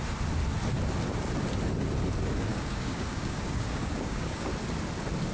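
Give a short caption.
City street ambience in a snowstorm.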